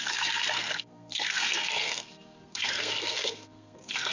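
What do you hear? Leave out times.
Kitchen faucet running briefly into a soup bowl.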